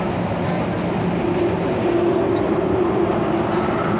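MTR M-Train metro car running through the line, heard from inside the crowded car: a loud, steady rumble of wheels and running gear with a faint steady hum over it.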